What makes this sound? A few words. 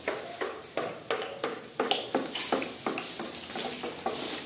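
knocking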